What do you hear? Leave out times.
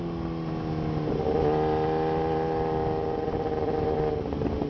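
Sport motorcycle engine at full throttle on track, heard from on board.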